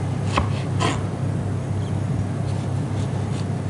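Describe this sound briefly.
Chef's knife slicing a lemon into rounds on a wooden cutting board: a few soft, widely spaced knocks as the blade reaches the board, over a faint steady hum.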